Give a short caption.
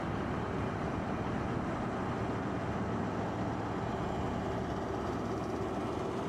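Diesel engine of an InterCity 125's class 43 power car running steadily as the train moves slowly along the platform.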